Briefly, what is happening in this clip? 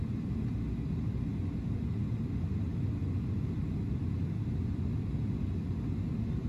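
Cabin noise of a Boeing 737-700 on final approach with its flaps extended: a steady low rumble of the CFM56 engines and the airflow over the airframe.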